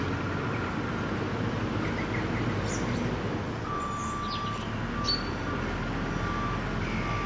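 Birds chirping over a steady low rumble, with a steady high tone that repeats in short dashes through the second half.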